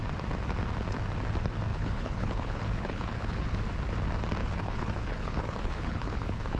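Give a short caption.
Heavy rain falling steadily on a flooded lake, a dense even hiss of drops striking the water, with a low rumble coming and going underneath.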